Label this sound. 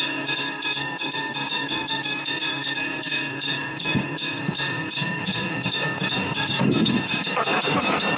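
crossing bell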